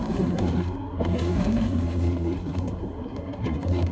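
Modern T1-line tram running, heard from inside the car: a steady low rumble and hum with scattered faint clicks and rattles.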